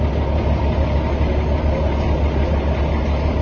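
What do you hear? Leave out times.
Passenger train running, heard from on board: a steady low rumble with a faint drone and two sharp clicks.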